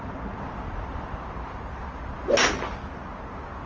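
A hybrid golf club striking a golf ball off an artificial hitting mat: one sharp crack about two and a half seconds in, fading out quickly. The ball is struck slightly off the toe of the club.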